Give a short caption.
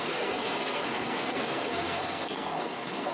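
Water sizzling and bubbling in a hot frying pan, just poured over rice toasted in butter and oil, while a wooden spoon stirs it; the steady hiss slowly dies down as the pan cools.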